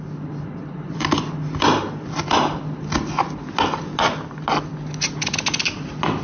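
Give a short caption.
Kitchen knife chopping vegetables on a bamboo cutting board.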